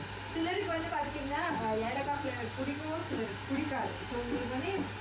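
People talking over a steady low hum.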